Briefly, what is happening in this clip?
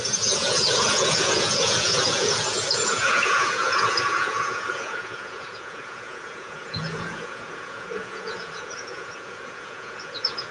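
Outdoor hillside ambience from the film's own soundtrack, heard through a video call's screen share.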